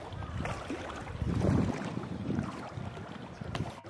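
Water sloshing and lapping around a hippopotamus swimming with its head at the surface. A louder low rush comes about one and a half seconds in.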